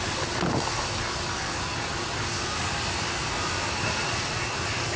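Steady background noise with a single sharp knock about half a second in.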